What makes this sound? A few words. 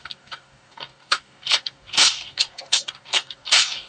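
toy blaster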